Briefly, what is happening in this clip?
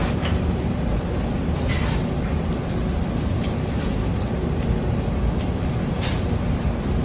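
Eating fried chicken by hand in plastic gloves: scattered crisp crunches and clicks over a steady low rumble of room noise.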